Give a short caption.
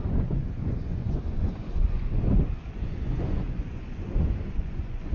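Strong, gusty wind buffeting the phone's microphone in a hurricane squall, with heavy surf breaking on the shore underneath.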